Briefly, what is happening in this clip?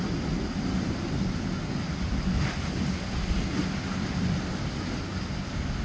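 Sportfishing boat's engine running steadily as it motors past, a low even hum, mixed with wind on the microphone and the wash of its wake.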